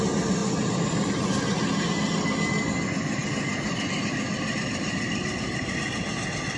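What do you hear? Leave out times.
Toy LEGO train running past on plastic track.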